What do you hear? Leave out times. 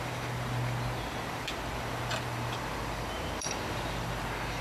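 A few sparse, sharp metallic clicks and taps from a hammer and centre punch handled against a metal pannier bracket.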